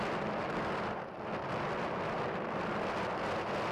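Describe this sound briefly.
Strong wind rushing and buffeting over a handheld action camera's microphone as a tandem paraglider flies.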